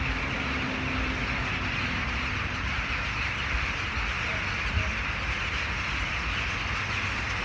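Massed calling of a huge mixed flock of crows, rooks and jackdaws flying over, blending into one steady din, with a low rumble underneath.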